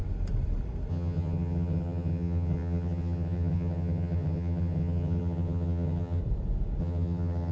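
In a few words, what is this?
car road noise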